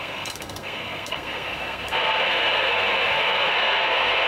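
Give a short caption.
Static hiss from a Realistic (Tandy) CB radio's speaker.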